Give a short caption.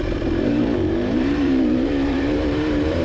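Off-road dirt bike engine heard close from a handlebar mount, revving up and dropping back again and again as the rider works the throttle and gears, with short breaks where the throttle is shut.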